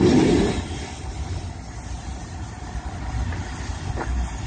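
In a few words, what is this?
diesel locomotive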